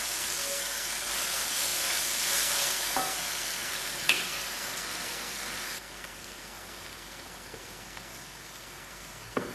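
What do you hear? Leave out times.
Ground spice paste sizzling as it is poured into hot oil in a wok and stirred with a spatula.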